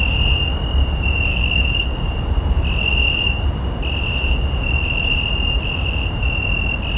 Dendraium, Chișinău, Moldova - The Cricket Symphony from the Dendrarium Park
The Cricket Symphony made in September from the Dedrarium Park. Enjoy!
12 September, 21:00